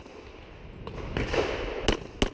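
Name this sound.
pistol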